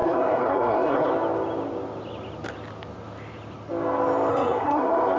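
Air horn of a Canadian National GE ET44AC freight locomotive sounding a long chord blast that fades out about two seconds in, then a second long blast starting about four seconds in.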